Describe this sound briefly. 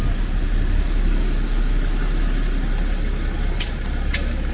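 A motor vehicle driving past on the street.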